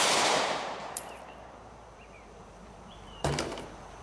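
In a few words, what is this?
pistol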